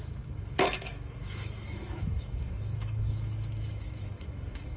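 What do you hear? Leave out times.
Dishes clinking.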